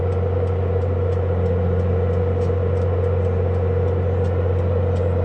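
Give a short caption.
EMD F40PH diesel locomotive's 16-cylinder two-stroke 645 prime mover running at a steady, unchanging speed while the locomotive stands, a loud even drone.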